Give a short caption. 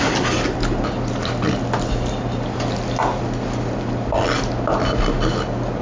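A kitchen knife mashing tofu on a wooden cutting board.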